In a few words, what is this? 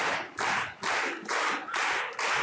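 audience clapping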